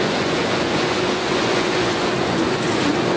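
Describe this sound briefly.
Electric motor and propeller of a Sky Surfer/Bixler-type foam RC plane running in flight, a steady hum under loud wind rush on the onboard microphone. The hum wavers and drops out briefly a few times.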